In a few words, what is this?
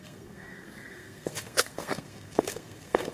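footsteps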